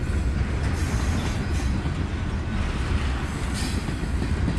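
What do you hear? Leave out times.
Freight train of tank cars and covered hoppers rolling past at close range: a steady low rumble of wheels on rail with clickety-clack. Several brief high-pitched wheel squeals stand out over it.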